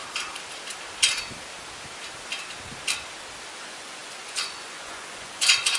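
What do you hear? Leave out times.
Irregular sharp metallic clicks and clinks, some single and some in quick clusters, over a faint hiss: via ferrata carabiners and climbing gear knocking against a steel ladder and safety cable.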